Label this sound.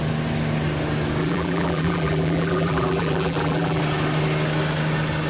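kart engine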